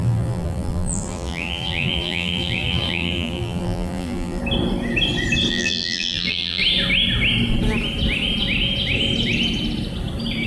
Lost Sister Trail, Francis Slocum State Recreation Area, Peru, IN, USA - Birdsong and motorboats, Lost Sister Trail, Francis Slocum State Recreation Area
Birdsong and motorboats heard on Lost Sister Trail in the Francis Slocum State Recreation Area. Recorded using a Zoom H1n recorder. Part of an Indiana Arts in the Parks Soundscape workshop sponsored by the Indiana Arts Commission and the Indiana Department of Natural Resources.